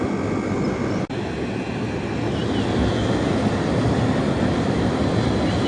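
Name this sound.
rushing water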